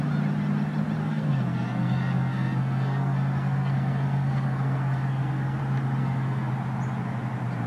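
A boat's engine droning steadily, dropping to a lower pitch about one and a half seconds in. Over it, birds give a quick run of short high chirps during the first few seconds.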